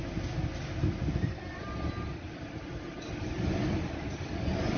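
Toyota Hilux Vigo's common-rail diesel engine running at about idle, heard from inside the cab: a steady low rumble that eases a little midway and builds again near the end.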